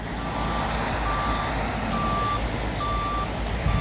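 A vehicle's reversing alarm beeping evenly, about one short high beep a second, five beeps in all, over a steady low rumble.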